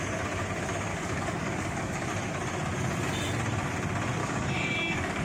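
Swaraj 963 FE tractor's diesel engine idling steadily.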